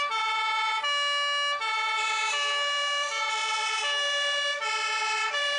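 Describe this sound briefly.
Two-tone sirens of several Dutch fire engines sounding together, their alternating high and low notes overlapping.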